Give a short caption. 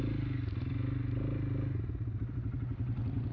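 ATV engine running while riding, its note rising and falling with the throttle.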